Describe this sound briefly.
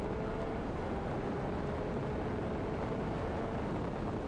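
Onboard sound of a 2010 Yamaha FZ1-N's inline-four engine under way, with heavy wind rush on the microphone.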